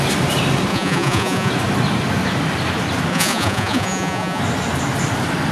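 A cat and a kitten chewing food off a plastic plate: scattered small clicks of eating, one sharper about halfway through, over a steady low background rumble. A few faint high bird chirps come after the middle.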